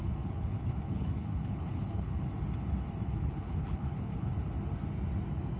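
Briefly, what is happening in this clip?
Steady low drone of a parked airliner heard from inside its cabin, with a faint steady hum above it.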